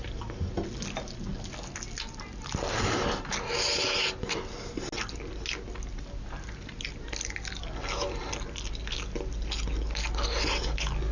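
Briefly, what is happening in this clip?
Close-up eating sounds of rice and rohu fish curry eaten by hand: wet chewing and lip-smacking with many small clicks, and fingers squishing rice into the gravy.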